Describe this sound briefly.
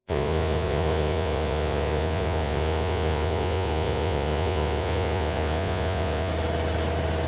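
Small plane's piston engine and propeller running steadily, heard from inside the cockpit.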